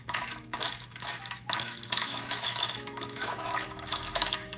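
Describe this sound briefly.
Ice cubes clinking and rattling against a glass mug as an iced milk drink is stirred with a spoon: a quick, irregular run of clinks.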